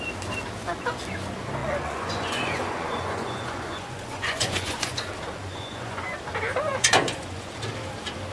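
Young Italian chickens settling on their roost, giving a few short high calls, with sharp clicks and wing flaps as birds shift and hop between perches about halfway through and again near the end.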